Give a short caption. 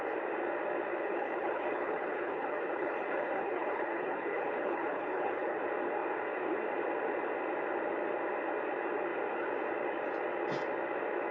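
Steady AM static hissing from the speaker of a Uniden Bearcat 980 CB radio tuned to channel 28, with no strong station coming through.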